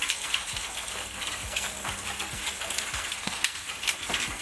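Thin tempoyak sauce boiling hard in a wok around pieces of patin fish: a steady hiss with many small bubbles popping and spitting.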